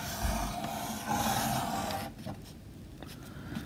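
Black marker drawing on newspaper: the felt tip faintly scratching across the thin paper for about two seconds, then stopping.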